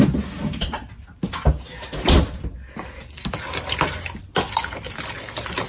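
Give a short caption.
Metal spoon stirring a thick mashed-potato filling in a glass mixing bowl, knocking and scraping against the bowl. There are several sharp clinks.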